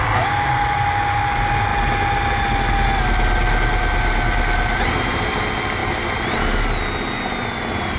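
Handheld drill motor whining steadily as it bores up through a plastic checker-plate bonnet panel. Its pitch shifts up and down a few times.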